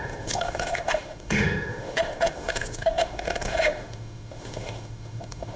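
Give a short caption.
Rubber spatula scraping canned pumpkin out of a tin can into a stainless steel mixing bowl: soft scrapes and small clicks.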